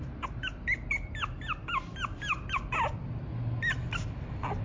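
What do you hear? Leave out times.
White Maltese-mix puppy giving a quick run of short, high-pitched squeaky whines, each falling in pitch.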